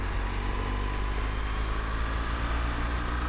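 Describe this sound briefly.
BMW R1200GS boxer-twin motorcycle engine accelerating through the gears.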